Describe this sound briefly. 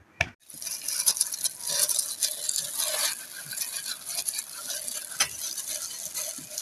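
Wooden pestle crushing and grinding green chillies, garlic and ginger into a wet paste in a wooden mortar: a steady scraping, squishing sound with scattered sharp knocks.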